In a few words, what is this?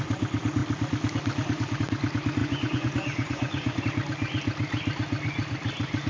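ATV engine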